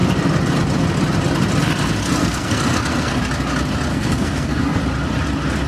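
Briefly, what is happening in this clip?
Several BNSF diesel-electric freight locomotives passing close below, their engines running under power.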